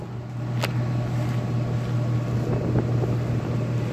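Steady low engine drone, with a single sharp click just under a second in.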